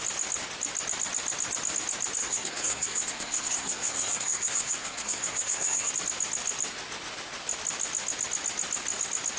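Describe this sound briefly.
Crickets chirping steadily in a fast, continuous trill at two high pitches.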